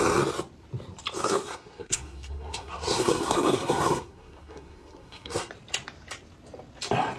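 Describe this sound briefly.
Noodle slurping and chewing close to the microphone: a man sucking hot-and-sour glass noodles from a paper cup.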